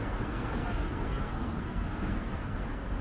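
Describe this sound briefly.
Steady city road traffic: cars and trucks running and passing on a wide multi-lane street.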